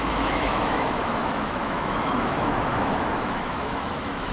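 City street traffic noise, with a vehicle passing whose noise swells and then fades.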